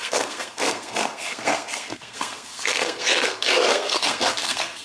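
Scissors cutting through thick 15-ounce cotton canvas: a run of short rasping cuts about two a second, with louder, longer cuts around three to four seconds in.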